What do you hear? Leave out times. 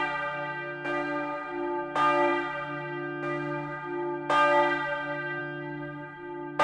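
Full peal of four bronze church bells (tuned d', f', g', b'), cast in 1950 by Junker of Brilon, swinging and striking in an irregular, overlapping pattern, heard close up inside the bell tower.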